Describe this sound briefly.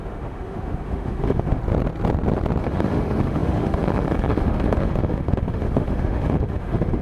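Motorcycle engine running steadily on the move, mixed with wind noise.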